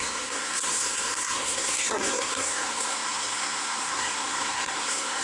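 Scattered clicks and scrapes of chewing-tobacco packaging being handled and worked open by hand, over a steady background hiss.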